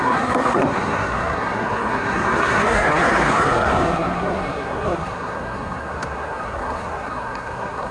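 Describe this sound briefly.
An engine running steadily beside a street.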